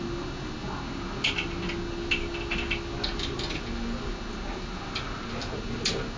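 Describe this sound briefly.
African grey parrot making scattered sharp clicks and taps, irregularly spaced.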